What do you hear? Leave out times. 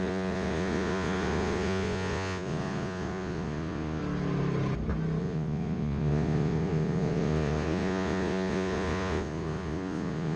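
Race truck engine heard from inside the cab at race speed.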